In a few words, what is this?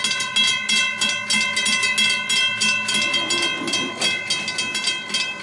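crossing bell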